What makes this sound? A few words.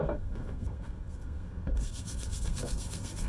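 hands rubbing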